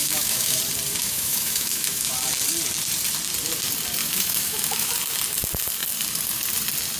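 Flux-cored arc welding: the arc crackles and sizzles steadily. The sound cuts off abruptly near the end.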